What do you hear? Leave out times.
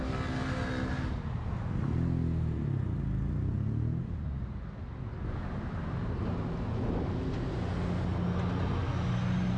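City street traffic: a steady rumble of cars passing.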